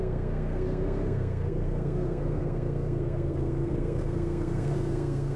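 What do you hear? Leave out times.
Polaris side-by-side UTV engine running while driving a rocky dirt trail, heard from onboard, its pitch rising and falling with the throttle.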